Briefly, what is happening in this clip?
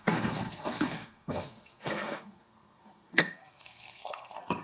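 Kitchen clatter as a stainless steel stovetop kettle is fetched.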